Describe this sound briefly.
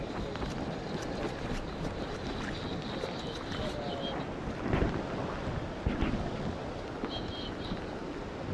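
Shallow river water rushing steadily over a riffle.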